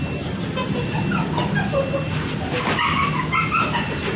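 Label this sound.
animal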